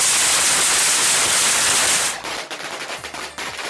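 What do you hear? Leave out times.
Firecrackers going off by the hundreds in a very loud, rapid, continuous crackle.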